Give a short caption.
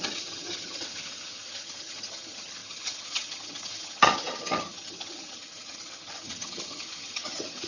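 Cubes of raw animal fat sizzling as they land in a hot metal karahi and are stirred with a metal spatula.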